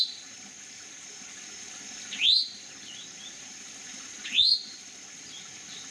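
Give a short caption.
A songbird calling.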